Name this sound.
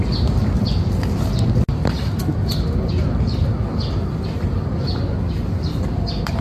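bird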